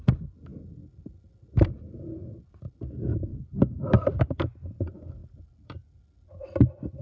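Handling noise on the recording device's microphone: irregular thumps, sharp knocks and rubbing as the handheld device is moved and jostled.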